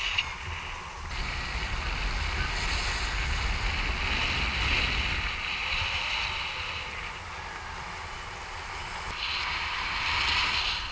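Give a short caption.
Rushing wind from flight airspeed buffeting the microphone of a paraglider pilot's action camera.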